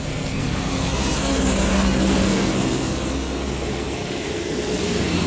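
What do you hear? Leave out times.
Large tourist coach driving past close by.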